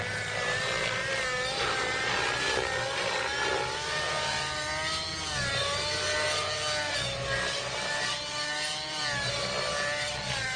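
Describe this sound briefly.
Outrage Velocity 50 radio-controlled helicopter in aerobatic flight.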